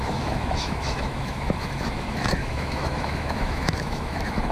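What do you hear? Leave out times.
Wind buffeting a bike-mounted action camera's microphone over the low rumble of road and passing traffic as a fixed-gear bike rolls along.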